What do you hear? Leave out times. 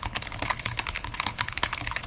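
Steady fast typing on a Logitech G915 TKL low-profile mechanical keyboard with tactile switches: a dense stream of key clicks.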